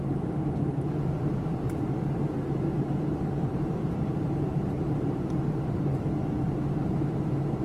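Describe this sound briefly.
Steady cabin drone of a commercial passenger airliner in flight, heard from inside the cabin, with a low hum running under it at an even level throughout.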